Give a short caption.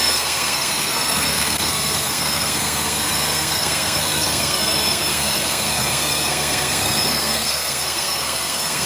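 Skil 5150 circular saw cutting through a wood board.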